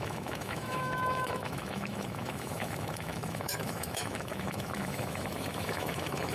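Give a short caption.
A metal ladle stirring a simmering potato stew in a large metal pan, with a dozen or so sharp clinks and knocks scattered through.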